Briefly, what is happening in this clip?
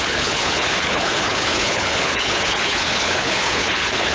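Freight train hauled by a three-section 3ES4K electric locomotive passing close by.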